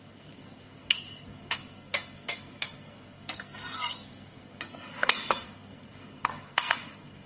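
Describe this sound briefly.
Metal garlic press clicking and clacking as garlic cloves are crushed into a small ceramic dish.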